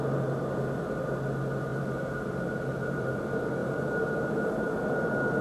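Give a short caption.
A steady, noisy drone with a thin high tone held above it.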